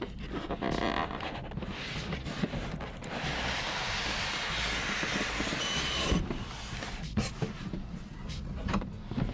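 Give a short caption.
Styrofoam packing case sliding and scraping against the inside of a cardboard box as it is pulled out, with the box flaps rustling and knocks from handling.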